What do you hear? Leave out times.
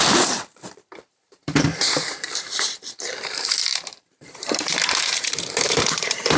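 Handling noise while a Shark vacuum is taken apart: rustling, scraping and sharp clicks of plastic parts, screwdrivers and screws being moved about.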